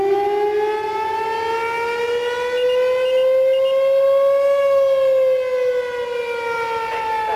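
Fire station's house siren sounding loud for a structure-fire call, alerting the volunteers. Its wail rises slowly in pitch for about five seconds, then falls.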